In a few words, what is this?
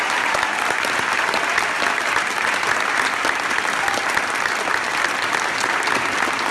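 applause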